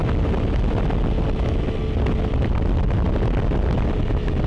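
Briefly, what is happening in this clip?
Heavy wind buffeting the microphone at speed, over the steady drone of a TaoTao VIP Future Champion 49cc four-stroke scooter engine held at high revs near top speed.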